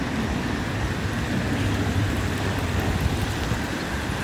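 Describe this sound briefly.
Street traffic.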